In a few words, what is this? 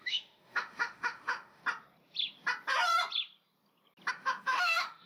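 chicken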